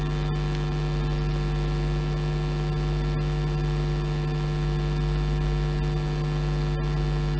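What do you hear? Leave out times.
Steady electrical mains hum in the broadcast audio: a constant buzz with evenly spaced overtones that does not change.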